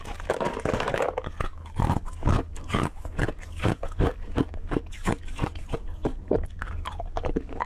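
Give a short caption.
Ice being bitten and chewed close to the microphone, a dense run of crisp crunches.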